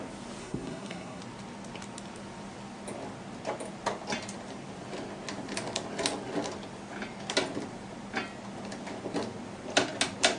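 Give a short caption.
Phillips screwdriver turning a screw out of a steel PC case's expansion-slot bracket, with irregular small metallic clicks and rattles of screw, screwdriver and slot plates.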